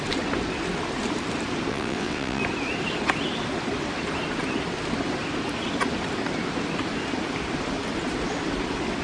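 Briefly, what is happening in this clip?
Chicken wings sizzling in a pan over a wood fire, a dense steady hiss.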